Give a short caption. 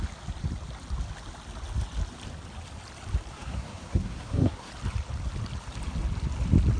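Wind buffeting the microphone in uneven gusts over the sound of moving water running past the shore.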